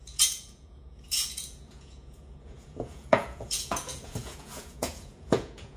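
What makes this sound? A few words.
abacus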